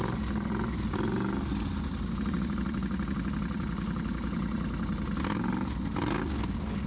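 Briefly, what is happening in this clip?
ATV engine running through thick brush.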